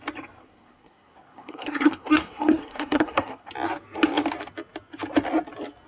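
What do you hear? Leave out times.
Small plastic wire connectors being pinched and wiggled loose from an electric unicycle's control board: a run of irregular light clicks and the rustle of wires and plastic.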